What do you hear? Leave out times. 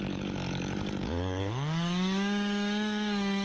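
Two-stroke chainsaw revving up and down in short bursts.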